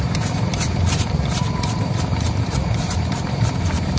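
A kitchen knife shaving a block of palm sugar in quick scraping strokes, about three a second, over a steady low rumble.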